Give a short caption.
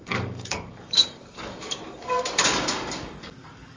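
Steel stock trailer door being unlatched and opened: metal knocks, rattles and scraping.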